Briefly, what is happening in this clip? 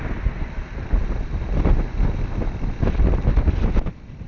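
Wind buffeting the microphone of a bicycle-mounted camera at riding speed, with road rumble and frequent small rattles from the bike over the tarmac.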